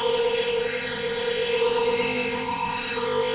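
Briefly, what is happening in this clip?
CNC machine running: several steady whining tones over a rough noise.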